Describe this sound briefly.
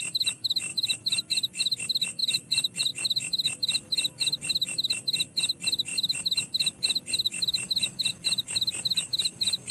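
Night insects chirping in a fast, continuous run of high-pitched pulses.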